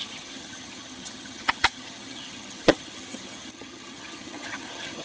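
Steady rush of flowing river water, with three sharp knocks: a quick pair about one and a half seconds in and a louder single knock about a second later.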